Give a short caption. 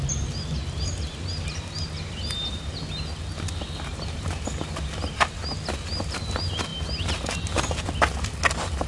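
Outdoor film ambience: small birds chirping.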